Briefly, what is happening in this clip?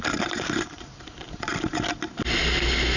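Scratchy clicks and knocks of a handheld camera being handled and carried.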